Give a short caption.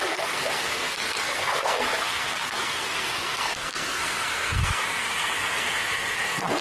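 Water splashing and sloshing as a dog swims through a shallow creek.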